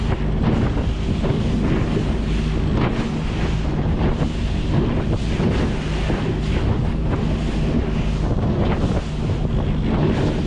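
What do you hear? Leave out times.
Outboard motor of a small rigid inflatable boat running steadily under way, a low even hum under heavy wind noise on the microphone and water rushing and splashing along the hull as it runs through swells.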